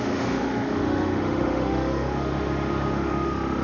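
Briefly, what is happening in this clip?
Four-wheeler ATV engine idling.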